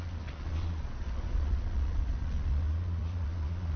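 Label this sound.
car engine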